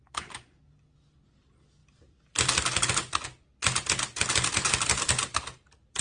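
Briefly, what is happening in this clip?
A 1914 Blickensderfer Aluminum Featherweight typewriter being typed on at speed: quick runs of key strokes as its single type cylinder turns and strikes each letter.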